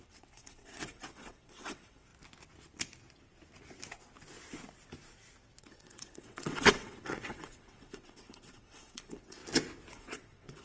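Clear plastic packing tape on a small cardboard box being cut and pulled off, with scattered quiet scrapes and crinkles and two louder rips, about six and a half and nine and a half seconds in. Near the end the cardboard flaps are pulled open.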